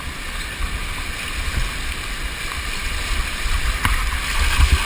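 Shallow mountain stream rushing over stones, heard as a steady hiss, with low rumbling and a few sharp knocks as a mountain bike rolls over rocks and into the water; it grows louder toward the end.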